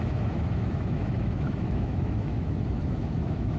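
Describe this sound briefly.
Steady rushing noise of wind and sea waves washing against rocks, heaviest in the low rumble and unbroken throughout.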